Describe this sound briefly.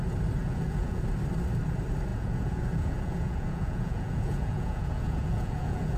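Steady low road and engine rumble of a car at highway speed, heard from inside the cabin.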